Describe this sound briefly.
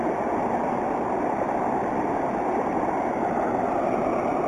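Creek water rushing and splashing over rocks and small cascades, a steady, loud wash of noise.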